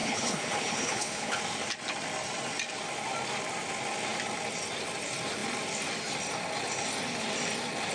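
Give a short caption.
Belt-driven pillar drill running and drilling rivet holes through brake lining blocks, with short repeated scraping as the bit cuts the friction material, over a steady machine drone.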